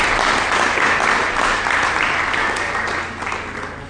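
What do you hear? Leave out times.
Audience applauding.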